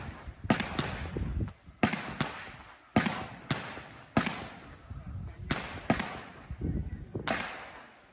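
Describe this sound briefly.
Fireworks display.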